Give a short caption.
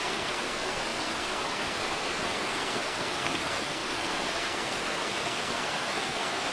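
Creek water rushing steadily, an even, unchanging rush of flowing water.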